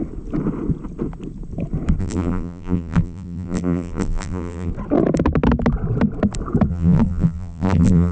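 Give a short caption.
Sea water splashing and sloshing, with gurgling and many irregular knocks, as a person moves through the water.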